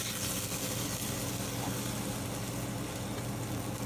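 Cheeseburger patty and melted cheese sizzling on a cast iron griddle, the sizzle easing after about a second as the patty is lifted off with a spatula. A steady low hum runs underneath.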